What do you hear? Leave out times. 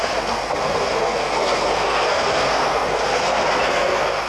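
African elephants splashing and sloshing as they wallow in muddy shallow water.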